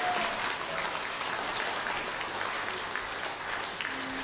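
Audience applauding at the end of a live jazz piece.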